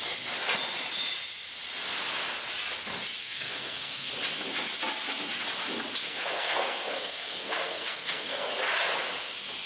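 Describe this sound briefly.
Steady, loud hiss of paint spraying, with a few brief dips in level.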